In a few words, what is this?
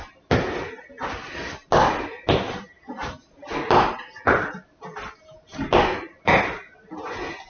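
footsteps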